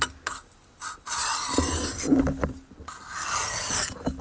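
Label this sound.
knife sharpening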